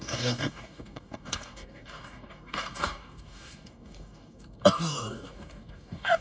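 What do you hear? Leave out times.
Short bursts of stifled laughter, gasps and coughs from two people.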